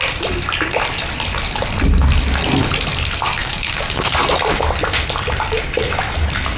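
Rain with a stream of water splashing into a full plastic tub, and many small drips ticking on wet concrete. A brief low thump comes about one and a half seconds in.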